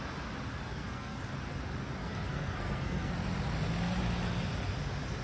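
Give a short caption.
Road traffic.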